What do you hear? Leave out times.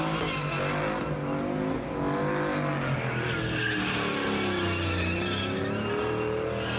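Pickup truck doing donuts, its engine revving up and down while the spinning rear tires squeal and skid on the asphalt.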